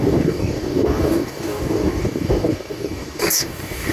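A large dog sniffing at a person's hand, with one sharp sniff near the end.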